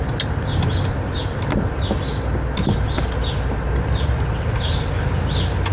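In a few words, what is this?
bird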